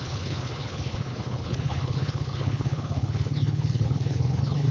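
Corded electric hair clipper buzzing steadily as it shaves a head down to stubble, growing louder about two seconds in and easing off near the end.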